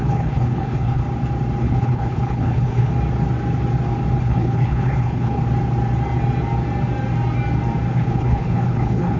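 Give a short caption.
Steady hum of operating-room equipment with a constant high whine over it.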